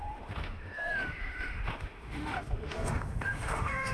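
Footsteps crunching on a gravel path at a steady walking pace, about one step every half second or more, over a steady low rumble, with a short stretch of people's voices about a second in.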